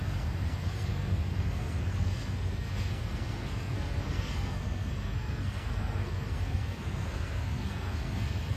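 Double-stack intermodal freight train rolling past at a steady speed: a continuous low rumble of its loaded well cars' steel wheels on the rails.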